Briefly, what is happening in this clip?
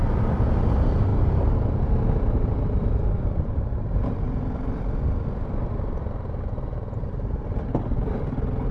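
BMW G310 GS single-cylinder motorcycle engine running under way.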